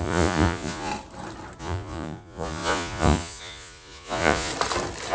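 Knocks and clatter of new non-stick pots, pans and lids being unpacked and handled, with a sharp knock right at the start and scattered lighter knocks after.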